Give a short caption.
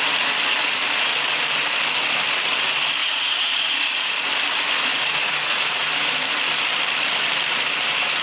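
A homemade magnet generator machine running fast: a bread-mixer motor drives plastic gears and a row of rocking arms that trip magnets, making a steady, dense mechanical clatter.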